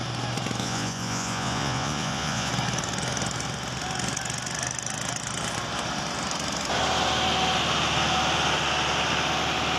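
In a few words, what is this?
tractor engine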